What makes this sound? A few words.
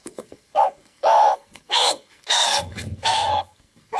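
animal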